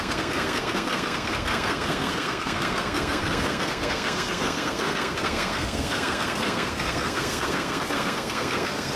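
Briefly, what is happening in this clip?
Manifest freight train's cars (covered hoppers, tank cars and a boxcar) rolling past, their steel wheels clicking and clattering over the rails in a steady, loud rumble.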